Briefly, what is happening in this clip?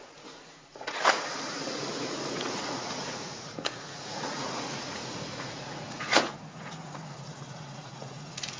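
Sliding glass patio door being opened and shut.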